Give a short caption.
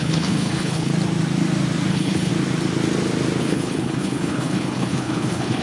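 A steady low engine drone runs throughout.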